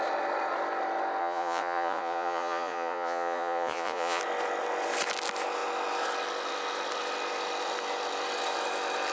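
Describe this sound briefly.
Arctic Cat mini bike's small engine running steadily while riding.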